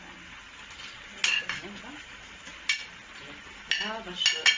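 A metal spoon stirring in a cooking pot: a handful of sharp clinks of metal on metal, several close together near the end, over a faint steady hiss.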